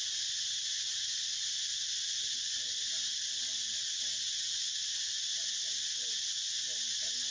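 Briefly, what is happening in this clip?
A steady, unbroken outdoor chorus of insects, a high, even drone.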